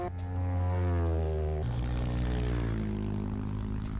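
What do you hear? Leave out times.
Racing motorcycle engine at high revs passing by.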